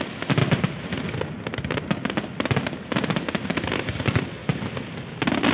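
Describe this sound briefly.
Aerial fireworks display.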